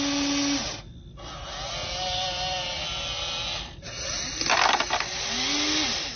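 Small electric motors of an RC excavator whining as its grapple swings and opens, the pitch rising and falling with each movement. About five seconds in, rocks clatter as they drop into the toy truck's bed.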